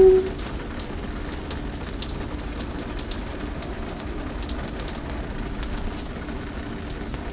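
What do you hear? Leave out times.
Rain falling and dripping close by: a steady hiss with many sharp drip ticks.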